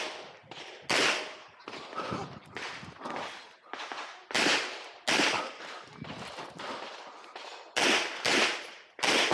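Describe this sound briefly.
Semi-automatic pistol fired in fast strings.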